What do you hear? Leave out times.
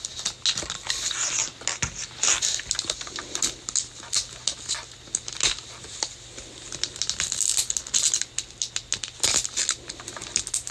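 Plastic wrap on a Mini Brands capsule ball being slit and peeled off.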